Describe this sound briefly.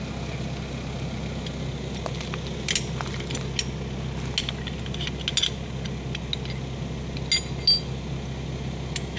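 Sharp metal clinks and scrapes of a winch shackle and hook being fitted to a rope around a log, over the steady idle of a Toyota Land Cruiser's diesel engine.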